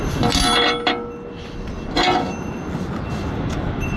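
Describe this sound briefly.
Two sharp metallic clinks of hand tools or parts knocking against metal as work begins on the tiller's transmission oil.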